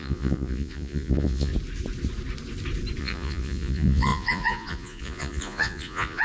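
Hunting dog whining in a few short, high calls in the second half, over low rustling and thumping.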